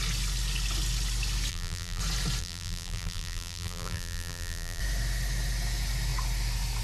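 Tap water running steadily from a kitchen faucet into the plastic water reservoir of a Keurig K-Express coffee maker, over a low steady hum.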